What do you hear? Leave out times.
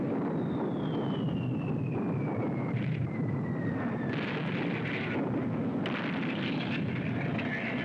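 Naval gunfire and shell explosions over a dense, continuous battle din, with several sharp reports.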